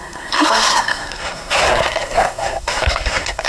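Water splashing and sloshing beside a small boat's side in several short bursts, with a low thump about three seconds in.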